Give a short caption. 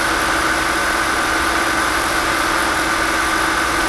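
Steady electrical and fan hum of a desktop computer setup, with a few constant whining tones over a low rumble.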